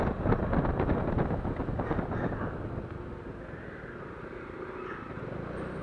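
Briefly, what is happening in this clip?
Wind rushing over the microphone of a camera on a moving motorcycle.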